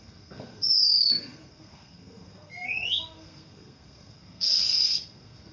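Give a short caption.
Oriental magpie-robin singing.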